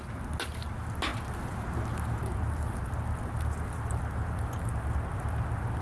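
A long wooden stick knocks three times, sharply, in the first second and a half, then a steady low rumble carries on.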